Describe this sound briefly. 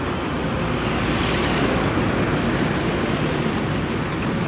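Volvo EW130 wheeled excavator's diesel engine running under load as it digs and dumps bucketfuls of coal into a truck.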